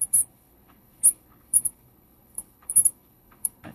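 A marker squeaking on a glass lightboard while a line of handwriting is written: a series of short, high squeaks, one with each pen stroke.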